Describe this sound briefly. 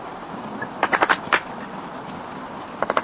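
Sped-up timelapse sound of hatchet work on wood at a stump.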